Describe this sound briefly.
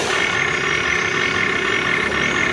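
Small electric motors and plastic gearing of a radio-controlled construction model whining steadily, with two short rattling bursts late on.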